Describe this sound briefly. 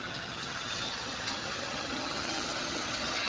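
Heavy diesel engine running with a steady low hum and a few sharp knocks.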